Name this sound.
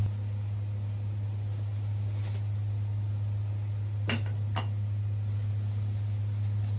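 spoon and wok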